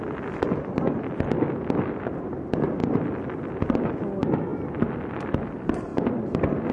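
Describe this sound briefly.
Aerial fireworks shells going off in quick succession: many sharp bangs and crackles close together over a continuous low din.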